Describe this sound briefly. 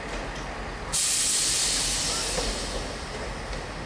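Class 175 diesel multiple unit running slowly into a station platform with a steady low rumble.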